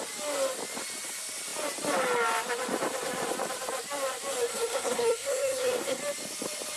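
Handheld electric angle grinder with a sanding drum attachment sanding the edge of a wooden ring. Its motor whine repeatedly dips and recovers as the drum is pressed into the wood, over a steady sanding hiss.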